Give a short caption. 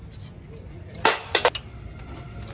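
Metal clinking as a socket wrench and bolts work against a cast transmission housing.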